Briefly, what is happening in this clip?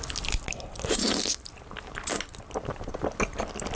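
Close-miked ASMR eating sounds: chewing mouthfuls of jjajangmyeon (black bean noodles) with crunchy bites, and strands of noodles slurped into the mouth.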